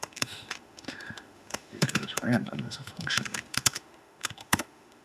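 Typing on a computer keyboard: irregular runs of key clicks, with a few quiet mumbled words in the middle.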